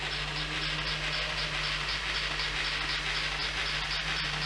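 N-scale model steam locomotive running on the layout: a steady motor hum under a hissing chuff that pulses about four to five times a second.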